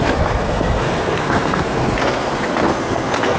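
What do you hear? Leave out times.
Mountain bike ridden fast over a dirt and stony singletrack: steady rushing noise of tyres and air, with frequent sharp clicks and rattles from the bike jolting over stones and ruts.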